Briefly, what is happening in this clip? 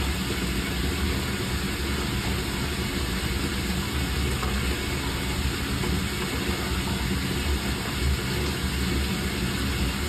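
Dishwasher running its wash cycle: a steady motor hum under the even hiss of water spraying inside the tub, with no change throughout.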